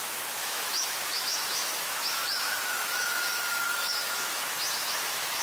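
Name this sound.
bird ambience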